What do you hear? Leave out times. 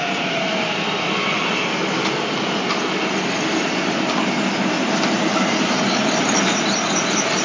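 Translohr rubber-tyred tram passing close as it rounds a curve, its running noise growing louder toward a peak late in the pass.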